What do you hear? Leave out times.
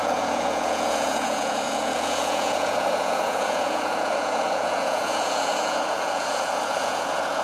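Fendt 936 Vario tractor's six-cylinder diesel engine running steadily under load while pulling an eight-furrow reversible plough.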